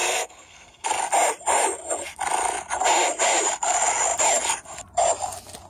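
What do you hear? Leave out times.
Dogs snarling and growling in a fight, a fast run of short snarls.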